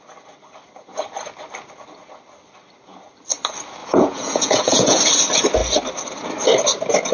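A plastic liquid-glue bottle set down on the work mat with two sharp clicks, followed by stiff cardstock rustling and crinkling as the glued box blank is picked up and its sides are folded together.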